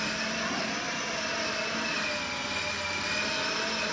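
Electric motor and gearbox of a children's battery-powered ride-on toy motorbike whining steadily as it drives along with two children aboard.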